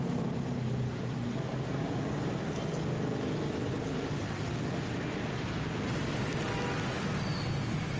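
Steady road-traffic noise, with vehicle engines running.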